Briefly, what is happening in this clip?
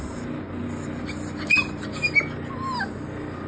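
Young puppy whining and yipping in short, high-pitched cries from inside a plastic crate, protesting being crated. The cries come in scattered clusters.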